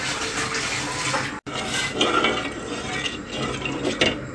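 A spoon stirring turmeric water in an aluminium saucepan, with small scrapes and knocks against the pot over a faint steady hum.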